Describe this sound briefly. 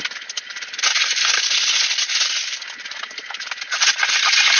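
Plastic sheeting and packing paper being pulled out of a crate and handled, crinkling and rustling in uneven bursts.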